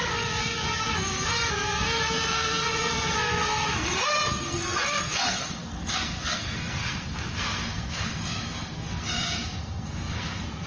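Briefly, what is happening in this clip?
Hexacopter with six BrotherHobby 2306 2450KV brushless motors and propellers hovering with a steady whine whose pitch wobbles as the throttle is corrected.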